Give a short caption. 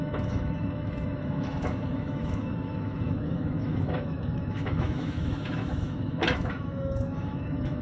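Diesel engines running: a JCB 3DX backhoe loader digging and swinging its arm, and a tractor idling close by. Several metal knocks and clunks from the working machinery sound over the steady engine noise.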